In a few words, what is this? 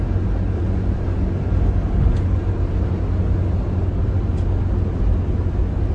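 car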